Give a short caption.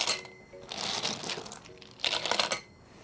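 Snail shells clinking and rattling against one another and the stainless steel pot as hands scoop and toss them, in about five short bursts.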